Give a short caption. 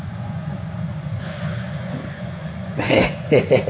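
Steady low machine hum.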